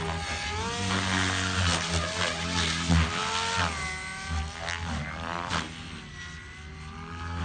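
Electric RC helicopter, a Goblin Kraken with an Xnova brushless motor, flying hard 3D aerobatics: the whine of the motor and rotor blades rises and falls in pitch with each manoeuvre. It grows fainter about five and a half seconds in as the helicopter flies farther off, then builds again near the end.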